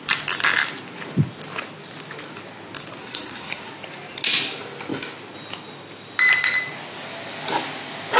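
Plastic cable ties being pulled tight and their tails snipped with small scissors around RC truck wiring. Scattered light clicks, with a sharp snip about four and a half seconds in and a brief high-pitched beep-like tone a little after six seconds.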